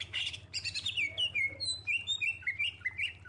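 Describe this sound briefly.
Greater green leafbird (cucak ijo) singing: loud, varied phrases of rapid chirps and fast trills, broken by a few short pauses.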